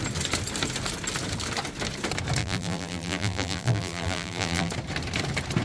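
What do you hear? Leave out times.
Hail and heavy rain pelting the metal bodywork and roof of a converted van, heard from inside the cab: a dense, continuous patter studded with many sharp individual hailstone impacts.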